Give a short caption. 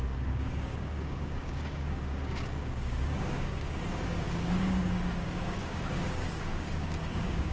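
Mitsubishi Montero SUV creeping along a rutted dirt trail: the engine runs in a steady low drone.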